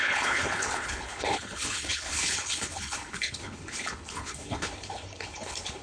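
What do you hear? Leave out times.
Dogs chewing raw chicken: wet, irregular crunching and smacking.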